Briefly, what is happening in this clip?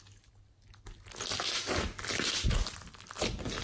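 Hands squishing and stretching sticky slime packed with foam beads, giving irregular bursts of crinkling and crackling.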